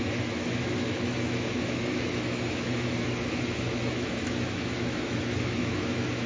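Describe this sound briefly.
Steady mechanical hum with a low buzz and an even hiss over it, like a running motor.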